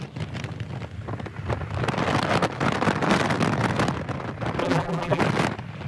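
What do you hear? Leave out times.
Wind rushing and buffeting against a phone microphone with road noise from a moving car.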